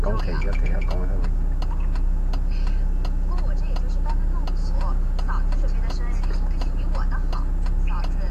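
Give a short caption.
Idling car engine heard inside the cabin as a steady low hum while the car stands still, with a regular ticking and some quiet speech over it.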